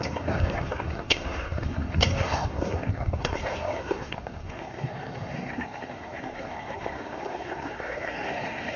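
Watery chicken and bottle gourd curry boiling in a kadai, bubbling steadily. There are a few sharp clicks in the first half, then the bubbling settles to an even sound.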